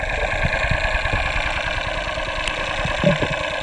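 Muffled underwater sound from a submerged camera: splashing cuts off abruptly at the start, leaving a steady dull hum with a few faint clicks and one short low thump about three seconds in.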